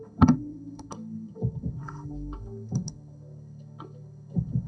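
A few sharp computer mouse clicks, two of them in quick succession about a second in, over a faint steady low hum.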